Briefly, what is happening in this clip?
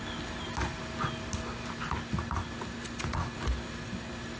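A basketball being dribbled on a concrete slab.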